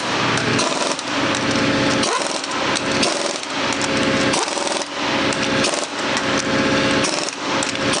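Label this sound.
impact wrench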